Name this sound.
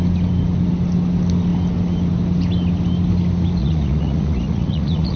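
motor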